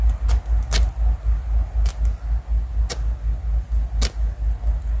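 Knife cutting into a large plush toy's fabric and seams, heard as sharp clicks about once a second over a low rumble.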